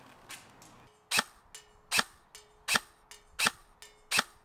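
KWA KM4 airsoft electric rifle firing six single shots in a steady string, about one every three quarters of a second, each a short sharp report.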